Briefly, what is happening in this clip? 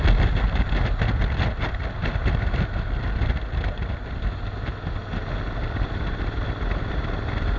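Honda NC750X parallel-twin motorcycle running at road speed, its engine steady under a heavy low rumble of wind buffeting the microphone.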